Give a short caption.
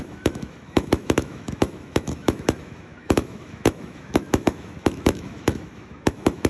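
Aerial fireworks display.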